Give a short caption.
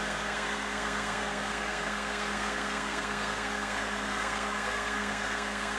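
Truck-mounted core drilling rig running: a loud, steady engine and machinery hum with an unchanging pitch.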